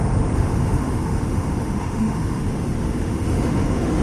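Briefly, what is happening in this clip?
Ocean surf breaking and washing up a sandy beach, swelling and ebbing, with wind buffeting the microphone.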